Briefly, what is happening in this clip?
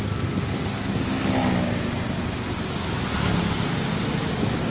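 Road travel noise: vehicle engines running, with wind rumbling and buffeting on the microphone, unsteady throughout.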